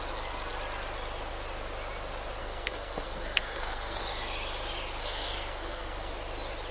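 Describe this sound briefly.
Small birds singing, faint over a steady background hiss.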